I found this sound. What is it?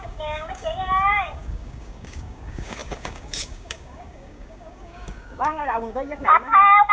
Speech > Solo speech
Thịt Heo, Cánh Gà, Đùi Gà, Cá Linh, Mực, Dưa Hấu Không, Mấy Chị Ơi!
Woman sell stuff. Record use iPhone 7 smart phone 2025.05.08 08:42
sell, business, female, woman, voice